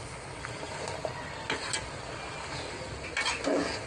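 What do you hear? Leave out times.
A long metal spoon and ladle stirring soup in an aluminium pot, with scattered sharp clinks and knocks against the pot, some in quick pairs, over a faint steady hiss.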